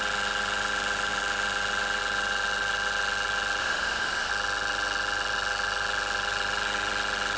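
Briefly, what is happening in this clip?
Peake Engines Nano, a tiny brass steam engine running on compressed air at about 2.5 bar, turning fast and steadily with a buzzing note and a hiss of air.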